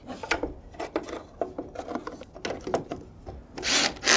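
Cordless drill/driver driving screws into the plastic parking-light housing, its clutch set very low so it ratchets and slips as each screw snugs up. Light clicks and rubbing of handling come first, then a few short drill bursts near the end.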